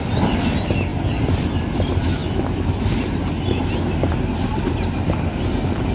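Small birds chirping, with many short, wavering high calls scattered through, more of them in the second half, over a steady low rumble.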